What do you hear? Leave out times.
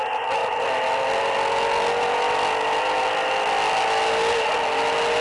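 Porsche 993 RS's air-cooled flat-six engine heard from inside the cabin, running loud under load as the car accelerates.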